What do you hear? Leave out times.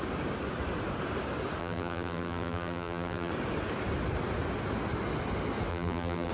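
Fast mountain river rushing over rocks in white-water rapids: a steady, unbroken rush of water.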